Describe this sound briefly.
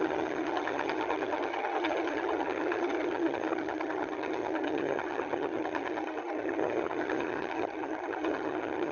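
Massey Ferguson tractor on steel paddy tracks working a rotary tiller through flooded mud: the engine running steadily under load with mechanical clatter from the tracks and tiller.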